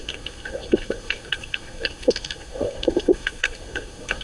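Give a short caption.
Underwater ambience over a shallow rocky reef.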